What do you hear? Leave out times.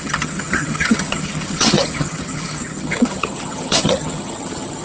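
A few short, sharp clicks and swishes from fishing tackle being handled in a small boat, a spinning reel and rod, over a faint steady hiss.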